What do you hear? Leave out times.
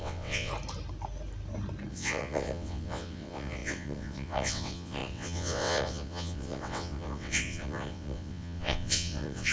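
Close-miked chewing and mouth sounds of a person eating chicken curry and rice by hand: a string of irregular short smacks and clicks.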